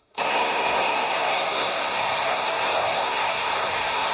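Cordless drill driving an Armeg hole cutter through steel trunking that has been wetted with cutting compound. A steady cutting noise starts about a third of a second in and holds evenly.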